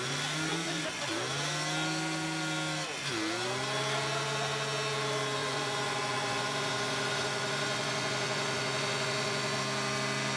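ATV engine revving hard in a burnout, its revs dropping and climbing again three times in the first few seconds, then held high and steady while the rear tyres spin and smoke.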